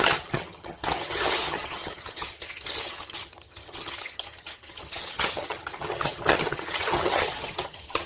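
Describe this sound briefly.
Paper grocery bag and plastic food bags crinkling and rustling as they are handled and unpacked, in uneven bursts with short lulls.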